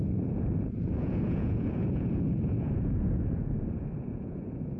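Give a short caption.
Wind buffeting the microphone: a loud, steady low rumble with a hiss above it.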